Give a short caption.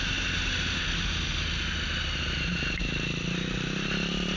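Motorcycle engine under way.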